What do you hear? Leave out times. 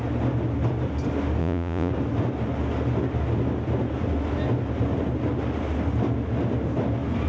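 Several large frame drums beaten with sticks in a dense, loud, continuous drumming, with a heavy low rumble underneath.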